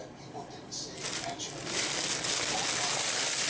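Thin plastic shopping bag rustling and crinkling as it is handled and pulled off its contents, faint at first and growing louder from about a second in.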